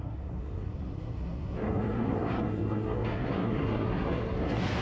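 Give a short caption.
A 50cc GY6 scooter engine running under way.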